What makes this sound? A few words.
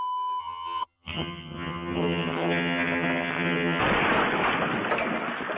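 car crash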